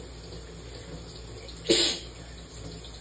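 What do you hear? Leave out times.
Five loud sneezes at irregular intervals over the steady hiss of a running shower.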